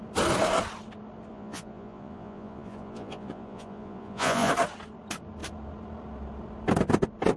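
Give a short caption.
Hammer blows on the sheet-steel rear fender of a 1953 Chevy truck as dents are roughed out: sharp metallic strikes at irregular intervals, singly and in quick bursts of several, over a steady low hum.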